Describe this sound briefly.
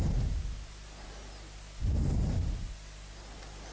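A person breathing heavily into a close microphone.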